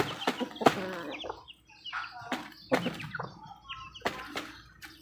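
Chickens clucking in short calls while feeding, with sharp taps of beaks pecking at scattered grain on concrete.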